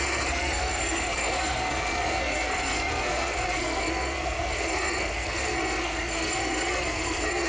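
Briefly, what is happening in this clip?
Cordless stick vacuum cleaner running steadily: a continuous motor rush of air with a thin high-pitched whine over it.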